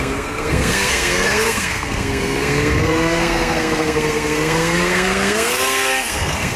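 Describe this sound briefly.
Snowmobile engine revving up and easing off over and over as the rider works the throttle.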